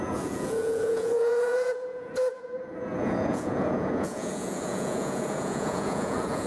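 Steam locomotive whistle of the Cedar Point & Lake Erie Railroad sounding one steady blast of about two seconds, then a brief toot. After that the train runs on with a steady hiss.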